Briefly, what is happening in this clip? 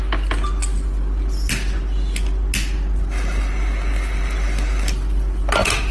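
Metal clanks and clicks from handling a small cast-iron popcorn popper on its wire stand and setting a burner beneath it: a few sharp knocks.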